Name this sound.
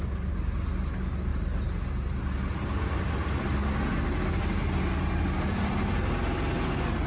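dump truck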